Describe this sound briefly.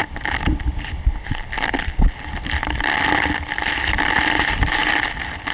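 Heavy waterfall spray pounding up close and striking the camera, in loud irregular gusts over a steady low rumble of falling water.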